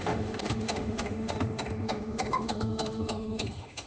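Electric sewing machine running steadily, stitching through heavy beaded tweed fabric, then stopping just before the end.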